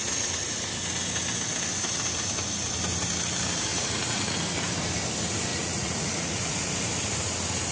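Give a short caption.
Oxy-fuel cutting torch on a Buggo portable flame-cutting carriage, hissing steadily as its jet cuts through steel plate, with a steady low hum underneath.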